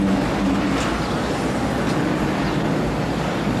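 Steady outdoor city background noise: a low, even hum of distant road traffic.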